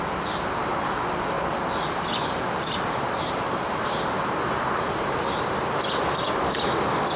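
Cicadas droning in a steady, high, continuous chorus, with a few brief louder chirps about two-thirds of the way through.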